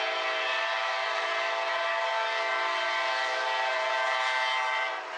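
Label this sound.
train horn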